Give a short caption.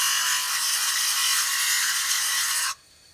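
Bench grinder's abrasive disc grinding the spiral teeth of a steel pinion gear held against it by hand.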